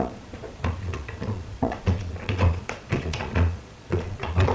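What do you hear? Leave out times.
Small hydraulic floor jack worked by hand under a sneaker: irregular clicks and knocks of metal and the shoe being handled.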